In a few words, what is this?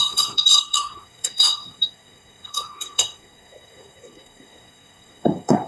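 spoon and glass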